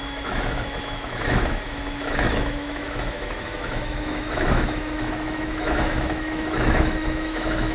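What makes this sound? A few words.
hand mixer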